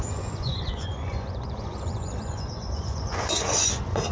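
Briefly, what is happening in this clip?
A metal spaghetti server knocking and scraping against a stainless steel pot while spaghetti is lifted out: a few short, scattered clinks.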